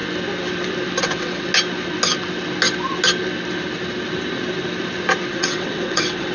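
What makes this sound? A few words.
spatula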